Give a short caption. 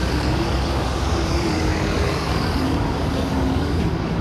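City street traffic: vehicle engines running and passing, over a steady low rumble.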